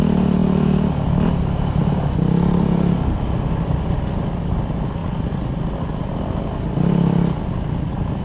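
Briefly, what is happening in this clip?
Dirt bike engine heard from on the bike.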